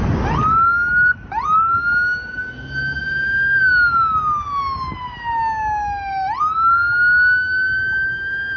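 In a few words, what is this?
siren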